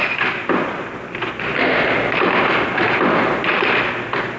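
Air hockey puck being struck by mallets and rebounding off the table's rails during a fast rally. It makes an irregular series of sharp knocks and clacks, a few each second.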